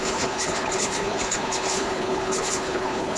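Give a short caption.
Felt-tip marker scratching and squeaking across a paper poster in many quick, short strokes of hand lettering, with a faint steady hum underneath.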